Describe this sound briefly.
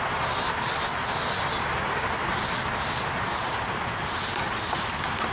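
Steady high-pitched insect chorus, one continuous trill.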